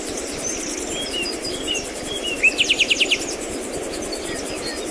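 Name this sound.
songbird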